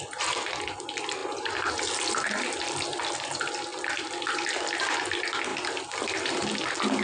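Batter-coated fish deep-frying in hot oil in a kadai: a steady sizzle dense with small crackles and pops.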